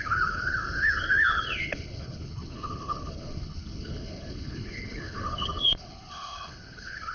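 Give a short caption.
Goats bleating.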